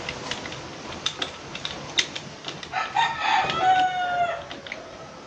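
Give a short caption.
Repeated sharp clicks and rattles of plastic parts as an LED ring light is worked onto its stand mount.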